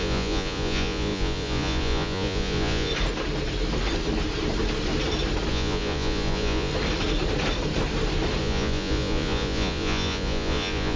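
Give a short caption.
Loud steady running noise heard from inside the cab of steam locomotive No. 25 under way: the engine and tender rumble and rattle, and the wheels click irregularly over the rail joints.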